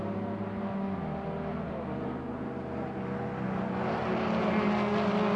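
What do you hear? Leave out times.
Several V1600 class racing hatchbacks with small four-cylinder engines running hard around a circuit, their engine notes overlapping and slowly changing in pitch.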